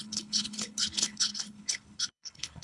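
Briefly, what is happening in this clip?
Scales being scraped off small fresh fish: quick, repeated scraping strokes.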